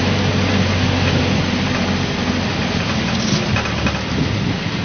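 A motor vehicle's engine running steadily as it drives along, with road noise. The engine hum eases about halfway through, and there is a short click a little after that.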